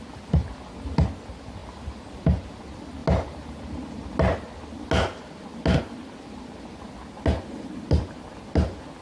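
Hatchet chopping wood, about a dozen sharp knocks at a steady pace of roughly one and a half a second, with a short pause partway through.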